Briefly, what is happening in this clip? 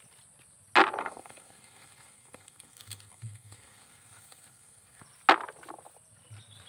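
Ripe robusta coffee cherries being plucked by hand from the branch.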